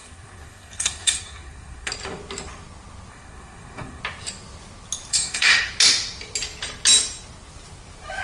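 Metal hand tool clicking and clinking against the fittings of a small milling machine: a scatter of sharp taps, with a quick cluster of louder clinks a little past the middle.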